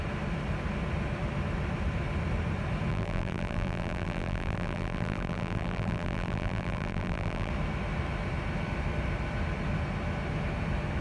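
Great Western Railway passenger train standing at the platform and idling: a steady low rumble with a few faint steady tones above it.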